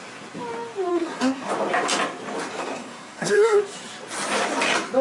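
Several short, high-pitched wordless vocal cries made for the toys, with the clatter of plastic toys being handled on a wooden table between them.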